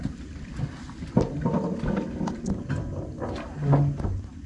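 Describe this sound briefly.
Small fishing boat at sea.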